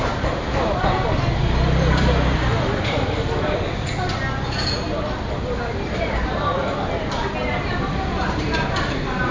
Ln., Huatan St., Huatan Township - Mutton shop
in the traditional market, Mutton shop
Changhua County, Taiwan, 18 March 2017, ~11:00